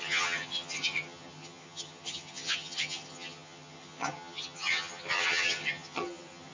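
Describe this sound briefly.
Water scooped with a dipper from a large glazed jar and poured over bare feet onto a stone slab: irregular splashes and drips, with a few sharp knocks in between.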